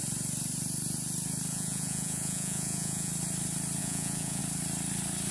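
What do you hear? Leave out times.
Go-kart's small engine running steadily while the kart sits stuck in the weeds.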